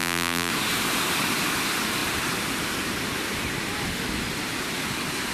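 Steady rush of sea surf washing on a sandy beach.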